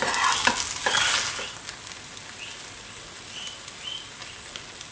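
Egg omelette frying in oil in a nonstick pan, with a few sharp clicks and scrapes from a metal spatula and fork in the first second or so as it is turned over, then a steady sizzle.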